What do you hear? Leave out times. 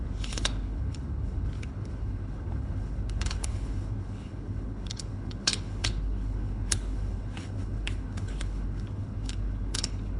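Clicks, taps and rattles of a compact tabletop tripod being handled: its quick-release plate and ball head fitted and its leg sections adjusted, in short clusters.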